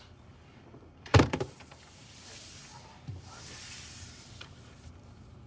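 A quiet room broken about a second in by a short, sharp knock, with a fainter knock about two seconds later and soft rustling in between.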